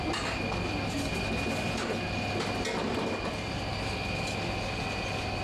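Chicken rotisserie oven running: a steady mechanical hum with a constant high whine as the spits turn, and a few sharp clicks.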